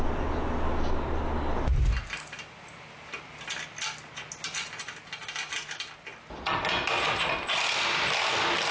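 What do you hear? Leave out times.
A cordless impact wrench hammering a bolt tight on a steel mini-bike frame.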